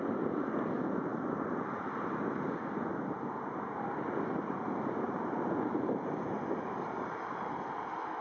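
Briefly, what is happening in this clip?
Boeing 767-300ER's jet engines giving a steady rushing noise as the airliner lands, mixed with wind on the microphone.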